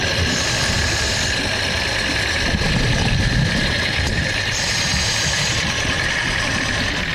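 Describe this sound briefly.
Underwater recording of a steady engine drone.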